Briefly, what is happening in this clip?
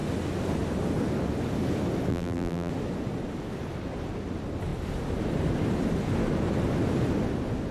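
Sea waves washing ashore.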